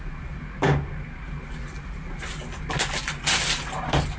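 A cardboard trading-card box handled on a tabletop: a sharp knock about a second in, a stretch of rustling, then two more knocks near the end as it is lifted and set down.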